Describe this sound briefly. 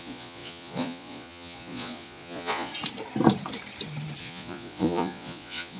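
Live hybrid magur catfish slapping and flopping wet on a plastic tarpaulin as they are grabbed by hand and dropped into a bamboo basket: irregular wet slaps and splashes, a few of them louder than the rest.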